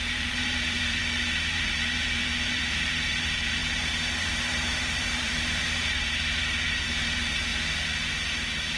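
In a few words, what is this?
airplane engine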